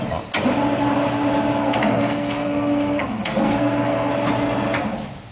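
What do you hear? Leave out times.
Sliding chalkboard panels moving along their tracks: a steady low drone that starts with a sharp knock.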